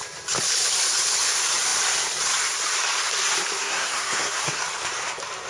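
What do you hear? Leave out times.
Wind rushing over the microphone and skis hissing over soft, slushy spring snow during a fast downhill run: a steady, loud rush of noise.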